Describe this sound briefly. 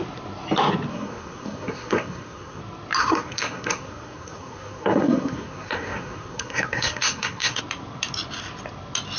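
Metal spoons clinking and scraping against each other and a plastic mixing bowl as thick paste is scraped off a measuring spoon and stirred into sauce.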